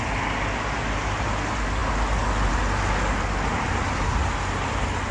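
Steady outdoor ambience: a low rumble with an even hiss over it and no distinct events.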